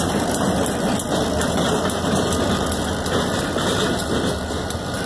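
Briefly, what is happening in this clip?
Two diesel-electric road-switcher locomotives with a freight car rolling slowly past close by, engines running, with clicks and clanks from the wheels on the rails.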